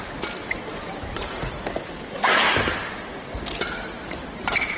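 Badminton rally: sharp racket hits on the shuttlecock and players' shoes squeaking and stamping on the court floor, with a louder rush of noise about two and a half seconds in.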